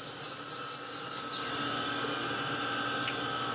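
CNC lathe turning 17-4 stainless steel under a flood-coolant stream: a steady rushing wash of coolant and machining noise. A high steady tone cuts off about one and a half seconds in, and a lower steady tone carries on after it.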